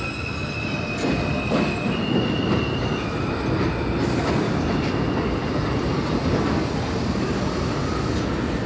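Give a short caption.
R160A New York City subway trains running on the elevated steel structure: a steady heavy rumble, with wheels clicking over rail joints.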